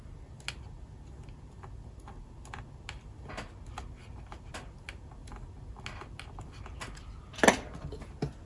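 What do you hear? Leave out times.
Small screwdriver turning screws out of the plastic underside of a Lenovo ThinkPad T60 laptop: scattered light clicks and scrapes of the bit on the screws and case.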